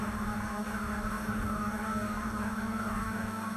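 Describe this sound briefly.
DJI F450 quadcopter's brushless motors and propellers running in a steady hover, close to a camera mounted on the frame.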